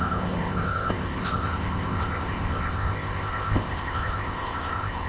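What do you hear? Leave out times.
Peterbilt semi tractor's diesel engine running with a heavy low rumble.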